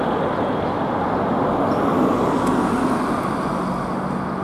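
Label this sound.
tram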